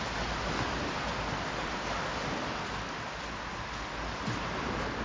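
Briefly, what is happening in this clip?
Small waves washing up onto a flat sandy beach.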